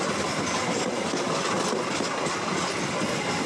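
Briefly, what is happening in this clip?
A passenger train passing close by.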